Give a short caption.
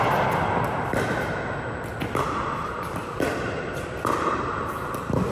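A long pickleball rally.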